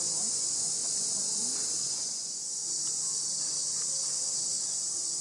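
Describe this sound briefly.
Steady, high-pitched outdoor insect chorus, unbroken throughout.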